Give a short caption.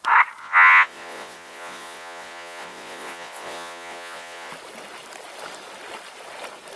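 Water splashing steadily as a drahthaar (German wirehaired pointer) swims, retrieving a duck.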